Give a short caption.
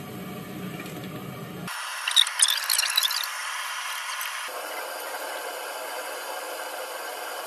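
Steady hiss of the LPG gas burner under a large aluminium pot of heating almond milk.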